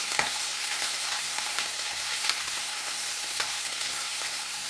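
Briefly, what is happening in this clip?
Vegetables stir-frying in a hot frying pan, sizzling steadily while a spatula is stirred through them, knocking and scraping against the pan.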